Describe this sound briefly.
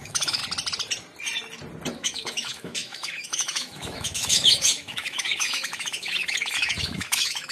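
A flock of budgerigars chirping and chattering, many high calls overlapping without a break.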